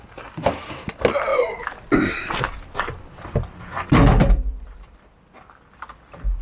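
Knocks and clunks of things being handled in a pickup's truck bed, with one heavy low thump about four seconds in.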